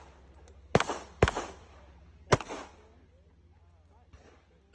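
Glock 21 .45 ACP pistol firing four shots, each with a short echo: two about half a second apart about a second in, one at about two and a half seconds, and one near the end.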